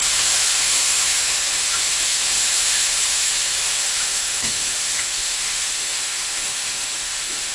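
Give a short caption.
Onion, garlic and hot pepper sizzling in hot oil in a stainless steel pan.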